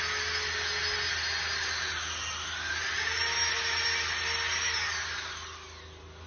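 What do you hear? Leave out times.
Corded electric drill boring 5–6 mm holes into a wall for screw anchors.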